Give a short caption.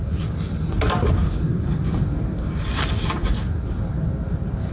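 A long 2x4 board handled against a wooden fence.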